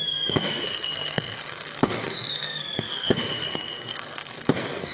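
Aerial fireworks going off: sharp bangs of bursting shells every second or so, with whistles that fall in pitch and last a second or two each, heard three times.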